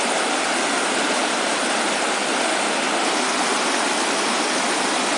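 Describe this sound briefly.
Shallow rocky stream rushing in rapids over and between boulders, a steady, even rush of water.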